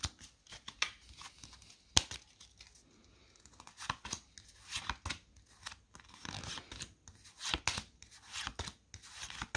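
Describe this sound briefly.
Pokémon trading cards and a foil booster-pack wrapper being handled: a scattered run of short, sharp papery crinkles and clicks, at a low level.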